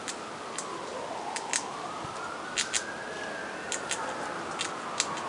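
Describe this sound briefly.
Eastern gray squirrel chewing fruit.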